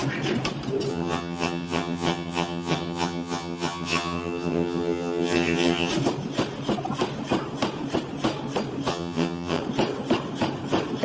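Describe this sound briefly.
Power forging hammer striking a red-hot steel ring on the anvil in rapid, evenly spaced blows.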